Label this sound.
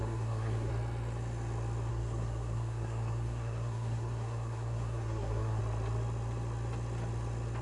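diesel engine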